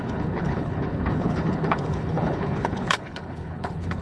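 Pickup truck in four-wheel drive heard from inside the cab, its engine running steadily as it drives through a soft, muddy patch, with scattered clicks and knocks from the cab and underbody; the sharpest knock comes about two and a half seconds in.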